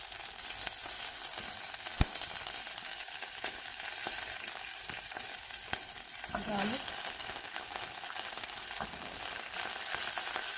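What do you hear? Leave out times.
Cumin seeds, garlic cloves and green chillies sizzling in hot oil in a metal pressure-cooker pan.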